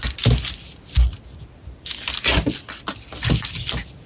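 Paper scraps being handled and torn by hand: a string of short rustles and rips, the loudest a little past halfway through.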